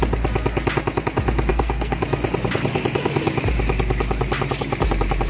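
Suzuki Raider 150's single-cylinder four-stroke engine idling through a Charama9 open aftermarket muffler with its silencer insert still fitted: a fast, steady putter of exhaust pulses.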